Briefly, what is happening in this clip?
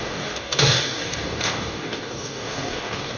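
Knocks and clanks of a plastic basket and a latched steel lid being handled in a stainless-steel spin dryer, over a steady factory background noise.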